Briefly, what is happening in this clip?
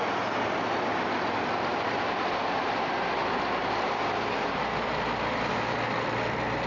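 Scania 360 truck's diesel engine pulling away at low speed.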